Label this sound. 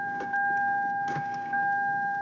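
car chime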